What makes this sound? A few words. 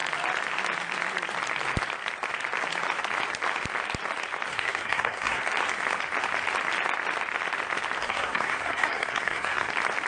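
applause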